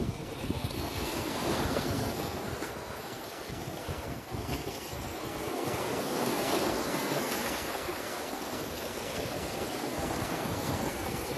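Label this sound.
waves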